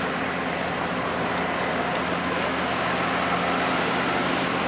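An engine running steadily, a low even hum over street traffic noise.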